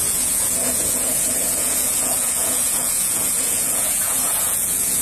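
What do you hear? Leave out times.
Pressure washer spraying water.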